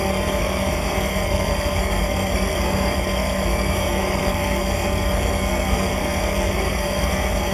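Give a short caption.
Small aircraft's engine and propeller running steadily in cruise flight, a constant drone at an unchanging pitch.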